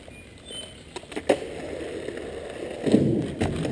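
Skateboard wheels rolling over concrete, growing louder as the board comes closer, with a few sharp clicks early on and a louder rumble near the end.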